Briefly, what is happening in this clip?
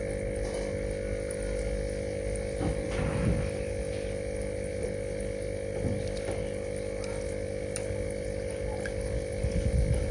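A steady hum with running water, broken a few times by short splashes as catfish feed at the surface on a floating watermelon slice.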